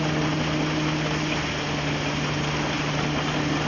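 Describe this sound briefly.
Steam traction engine belted to a Marshall threshing machine, the two running together: a steady hum over an even hiss.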